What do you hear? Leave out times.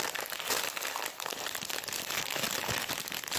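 Thin clear plastic packaging bags crinkling as hands handle and open them.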